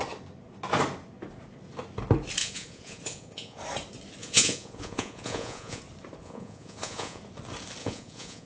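Plastic shrink-wrap crinkling and tearing as it is stripped off a sealed cardboard box of trading cards, with the box knocking and rubbing under the hands. Irregular crackles and a few sharp clicks, the loudest about two and a half and four and a half seconds in.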